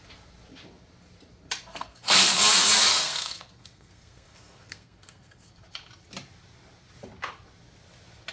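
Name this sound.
power tool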